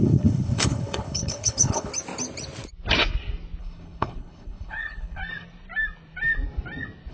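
A lapwing calling in a run of short, sharp notes, about two a second, over the second half. Earlier come several sharp cracks, the loudest about half a second in and again about two and a half seconds in, with a few quicker high calls between them.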